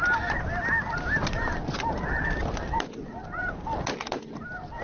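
A chorus of snow goose calls: many overlapping short, high yelps, thinning out in the second half, with a few sharp clicks near the end.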